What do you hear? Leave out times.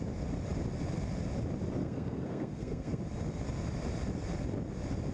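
Air Creation Pixel microlight trike in flight: wind rushing over the wing-mounted microphone, steady and loud, with the engine and pusher propeller running underneath.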